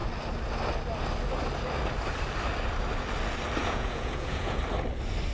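Wind buffeting the microphone with a steady low rumble, over the rushing hiss of water along the hulls on open water.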